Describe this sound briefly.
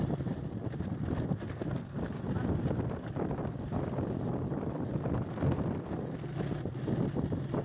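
A vehicle on the move.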